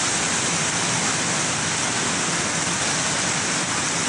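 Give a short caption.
Heavy rain falling, a loud steady hiss with no let-up.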